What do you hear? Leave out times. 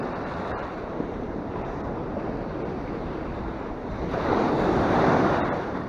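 Sea waves breaking and washing up a sandy shore.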